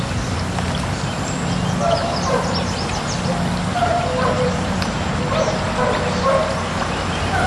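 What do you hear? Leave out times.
Steady rush of floodwater.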